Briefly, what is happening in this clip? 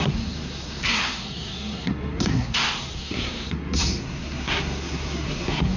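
Pneumatic pop-rivet gun setting rivets in an aluminium boat floor.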